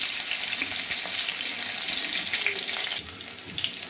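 Green chillies and mustard seeds frying in hot mustard oil in a kadhai: a steady sizzle with small pops, easing a little near the end.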